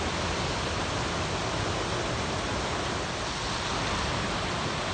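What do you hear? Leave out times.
Rushing water of a rocky mountain river running over rapids, a steady even roar.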